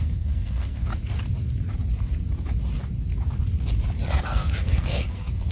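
Strong wind buffeting the microphone as a steady low rumble, with scattered ticks and crackles of footsteps in forest litter and a brief rustle about four seconds in.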